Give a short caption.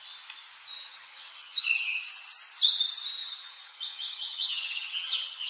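Small birds singing: high-pitched chirps and trills in short, varied phrases.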